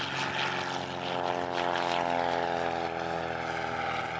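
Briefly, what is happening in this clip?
Propeller airplane flying past low overhead.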